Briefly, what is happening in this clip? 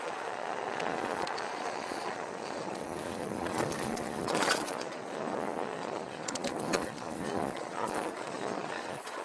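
Mountain bike (Mongoose Tyax) rolling fast over a sandy, bumpy dirt track: steady tyre crunch and the bike's rattle, heard close from a handlebar-mounted camera, with a few sharper knocks over bumps.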